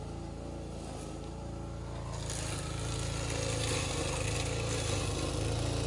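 Small petrol engine of a wheeled walk-behind string-trimmer mower running steadily under load, cutting through dense weeds. About two seconds in it gets a little louder, with a hiss of cutting.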